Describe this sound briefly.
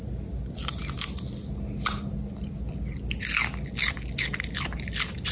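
A dog crunching on a raw celery stalk, a run of sharp wet crunches and chews that come in clusters, over a steady low hum.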